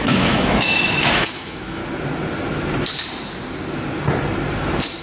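Aluminium poster-frame stand on a hard floor being stamped on: a series of sharp metal knocks at uneven intervals, several followed by a short high ring.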